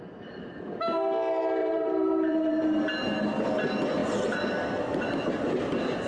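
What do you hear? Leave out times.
NJ Transit ALP-46A electric locomotive's horn sounding two blasts.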